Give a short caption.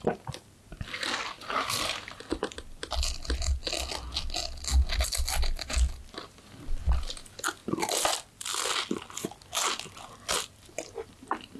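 Close-miked eating of McDonald's sweets: repeated crunchy bites into crisp pastry and wet chewing.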